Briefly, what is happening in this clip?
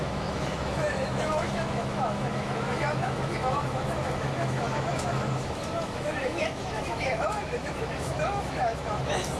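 Inside a moving city bus: the low drone of the bus's engine and drivetrain, shifting in pitch a few times as the speed changes, over steady road rumble from the tyres.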